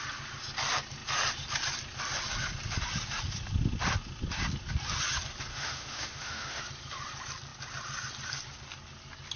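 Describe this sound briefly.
Electric RC truck (WLtoys 12428) running, first a steady whine and hiss from its motor and drivetrain.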